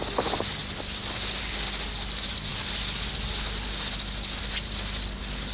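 Massed, steady high-pitched chatter of a red-billed quelea breeding colony, with a few short separate chirps near the start.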